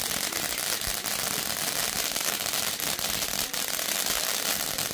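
Several ground fountain fireworks spraying sparks at once: a steady hiss crowded with fast, sharp crackles.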